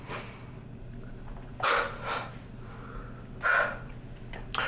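A person breathing out in short, sharp huffs, four or five times with quiet between, the loudest about two seconds in.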